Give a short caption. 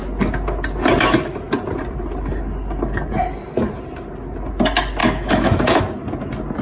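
Irregular clicks, taps and knocks of a laser printer's plastic and sheet-metal casing being handled and worked with a small tool.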